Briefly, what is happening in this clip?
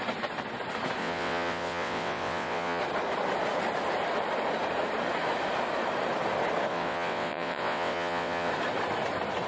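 A train rolling past at close range: a steady, loud rush of steel wheels on rail that goes on without a break.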